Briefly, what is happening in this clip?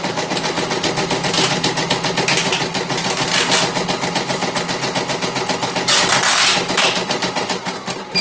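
CNY E900 computerized embroidery machine stitching at a rapid, even rhythm.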